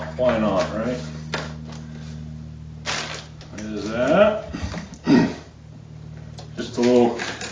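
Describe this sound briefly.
A man talking quietly in short spells, with a couple of sharp clicks and a steady low hum underneath.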